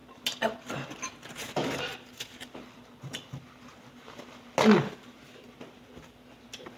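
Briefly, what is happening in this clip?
Eating utensils clicking, scraping and clinking against bowls during a meal, irregularly.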